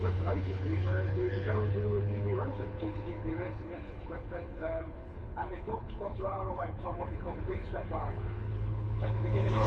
british motorcycle grand prix 2019 ... moto grand prix free practice four ... and commentary ... copse corner ... lavalier mics clipped to sandwich box ...